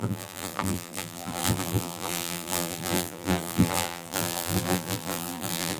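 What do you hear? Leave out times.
Plastic wrap and cardboard packaging crinkling and rustling as a wrapped electric room heater is slid out of its box.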